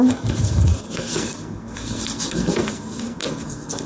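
Paper toy banknotes rustling and being shuffled by hand, with faint scattered light taps at a plastic toy cash register, after the tail of a spoken word at the very start.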